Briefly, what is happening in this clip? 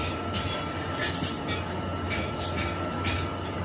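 Factory workshop noise.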